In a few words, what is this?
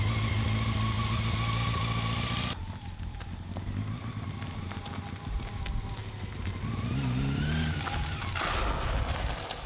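motorcycle engine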